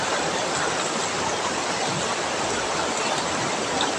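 Steady rush of a river running high in flood.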